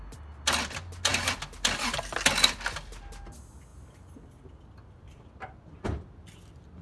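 Clattering and rattling in several short bursts over about two seconds, then a single dull thump about six seconds in.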